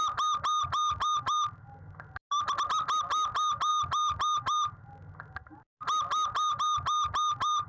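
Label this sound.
zebra dove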